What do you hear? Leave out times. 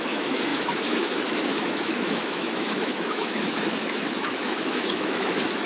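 Steady, even rushing hiss like rain, with no rise and fall. It is the constant noise bed of a subliminal affirmation track.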